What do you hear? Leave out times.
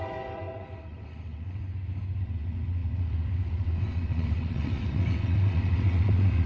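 CSX diesel freight locomotives passing close by, their engines running with a steady low rumble. The multi-chime air horn sounds a long blast, a short one.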